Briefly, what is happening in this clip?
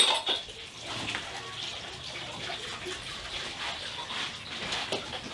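Kitchen sink: tap water running steadily while dishes and utensils clink.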